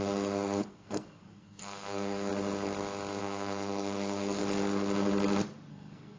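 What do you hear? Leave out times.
High-voltage arc from a 2 kV microwave oven transformer power supply, making a steady deep buzz. It is switched on and off.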